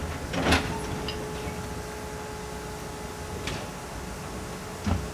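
Narrow-gauge steam train standing at a platform: a steady low rumble with a faint constant whine. It is broken by a few sharp metallic clanks and knocks, the loudest about half a second in, and a dull thump and another clank near the end.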